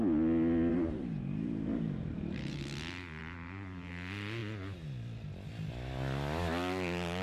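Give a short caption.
Triumph TF 250-X single-cylinder four-stroke motocross bike ridden hard on a dirt track, its engine revving up and falling back over and over as it accelerates and backs off.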